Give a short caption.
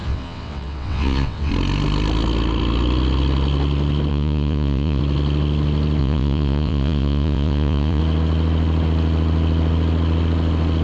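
Fendt 512c tractor's diesel engine running hard.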